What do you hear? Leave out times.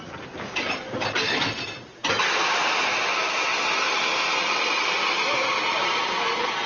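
Narrow-gauge steam train, tank locomotive 99 1772 hauling coaches, rolling in alongside the platform: a steady rumble and clatter of wheels on the rails with a few brief high wheel squeals.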